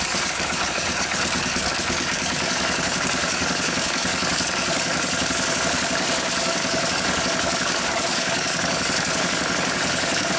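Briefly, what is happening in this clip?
Small stationary petrol engine being spun over by an electric drill on its flywheel nut.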